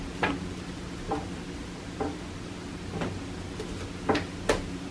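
Light, sharp taps about once a second, with two close together near the end, as a cat bats with its paws at a wand toy on a grass-topped scratcher. A low steady hum lies underneath.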